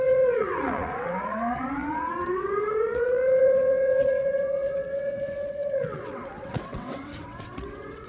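Dutch civil-defence warning siren sounding its monthly test signal: a wailing tone that holds, then swoops steeply down and climbs back up, twice, growing fainter toward the end.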